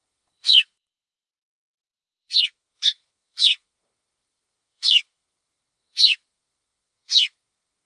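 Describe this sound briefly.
House sparrow chirping.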